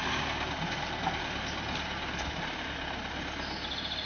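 Pickup truck towing a loaded car trailer pulling away, engine running steadily and fading slowly with distance.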